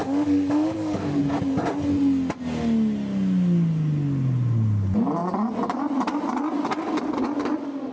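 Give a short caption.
Car engine held at high revs with the pitch bobbing slightly, its exhaust popping and cracking as it shoots flames.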